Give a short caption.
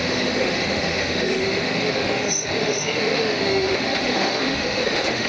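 Heavy diesel earthmoving machinery running steadily.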